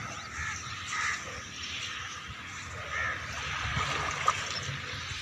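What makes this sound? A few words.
crow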